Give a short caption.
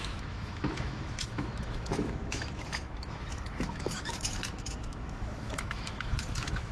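Scattered metal clinks and clicks of rope-access gear over a steady low rumble of street traffic far below.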